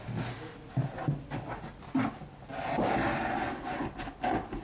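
Corrugated cardboard shipping box being opened by hand: its flaps knock and scrape, with a longer rubbing scrape of cardboard about three seconds in.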